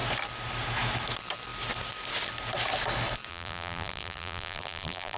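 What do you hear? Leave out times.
Crumpled tissue paper and a plastic bag crinkling and crackling as they are stuffed and pressed by hand into a small Lego-brick trash compactor, in many irregular crackles and clicks, over a faint steady hum.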